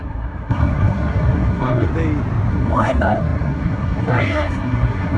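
Steady low road-traffic rumble that starts abruptly about half a second in, with a person's wordless voice rising and falling in pitch three times over it.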